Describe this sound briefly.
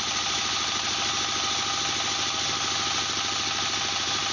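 Large sawmill band saw and its drive running steadily, a constant machine hum with several steady tones and a fast, even pulsing underneath.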